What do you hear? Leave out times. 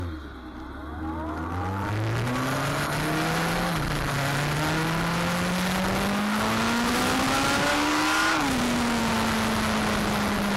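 Yamaha FZ1 motorcycle's inline-four engine running under way over loud wind rush. Its pitch climbs under acceleration.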